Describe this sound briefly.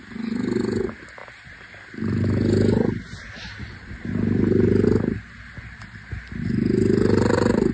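A tabby Li Hua cat purring loudly while its chin is scratched.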